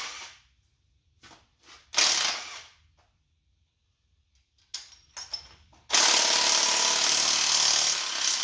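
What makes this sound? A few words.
impact wrench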